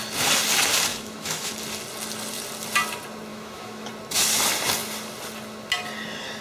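Plastic bubble wrap crinkling and rustling in several bursts as it is pulled off an aluminium plate, with a couple of sharp clicks in between.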